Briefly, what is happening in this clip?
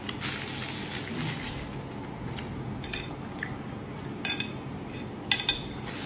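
Tabletop handling sounds at a meal.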